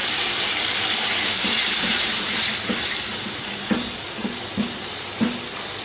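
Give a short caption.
Dal and chicken simmering in a frying pan just after chicken stock is added.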